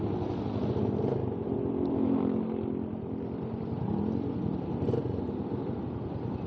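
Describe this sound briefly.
Motorcycle engines running in dense, slow-moving traffic: a steady mix of idling and low-speed engines from the surrounding bikes and cars, with a few short revs.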